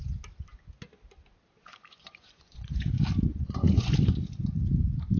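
Water pouring and dripping off an aluminium plate into a large aluminium basin of dishwater as dishes are rinsed by hand. There are light splashes and knocks, and the pouring is loudest from about halfway in.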